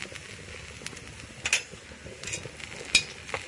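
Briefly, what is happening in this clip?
A thin rice-flour crepe sizzles on a hot iron tawa while a steel spoon and a metal spatula scrape and tap against the pan, spreading the kheer filling and rolling the crepe.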